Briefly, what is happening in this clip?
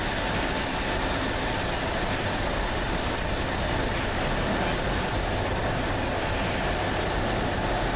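Steady running noise heard inside a Sapporo Municipal Subway Namboku Line car, a rubber-tyred metro train under way.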